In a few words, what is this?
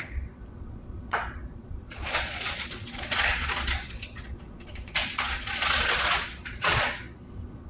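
plastic bag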